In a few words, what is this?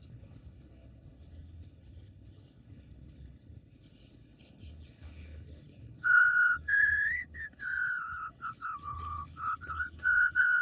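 chirping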